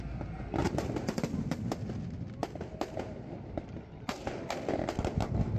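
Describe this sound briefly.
Aerial fireworks display.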